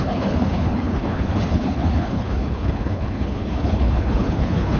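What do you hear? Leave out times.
Freight train of autorack cars rolling past, a continuous rumble with wheels clattering over the rail joints.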